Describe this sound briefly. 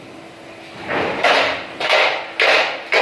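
Sheet-steel clanks from a steel almirah as its door and hinges are fitted.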